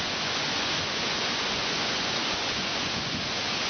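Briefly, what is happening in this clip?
Waterfall in flood after heavy rain, its swollen brown torrent pouring over boulders in a steady, dense rush of water.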